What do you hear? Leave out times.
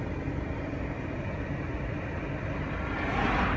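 Steady low rumble of a car heard from inside its cabin.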